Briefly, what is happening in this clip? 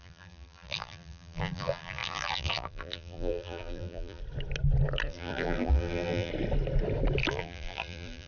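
Sea water splashing and gurgling around a camera that a swimmer dips under the surface and brings back up.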